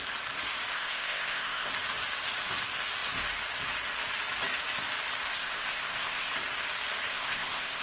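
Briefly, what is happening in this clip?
Sliced potatoes and vegetables sizzling steadily in an oiled frying pan as they are stir-fried, with light taps and scrapes of wooden chopsticks and a wooden spatula against the pan.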